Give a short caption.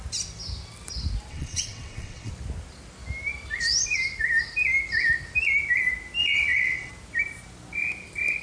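Caged rufous-bellied thrush (sabiá-laranjeira) singing.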